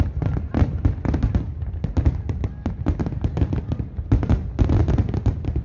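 Fireworks display: a dense, continuous barrage of aerial shell bursts, several sharp bangs a second over a steady deep rumble.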